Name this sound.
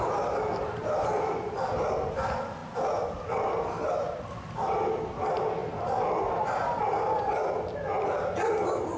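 dog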